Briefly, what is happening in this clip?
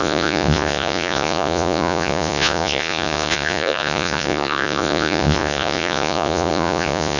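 Water lapping and dripping around a kayak's hull, with irregular small splashes and trickles, over a steady low hum.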